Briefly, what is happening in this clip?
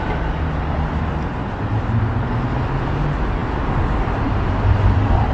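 City street traffic: a steady rumble and hum of vehicles running along the street.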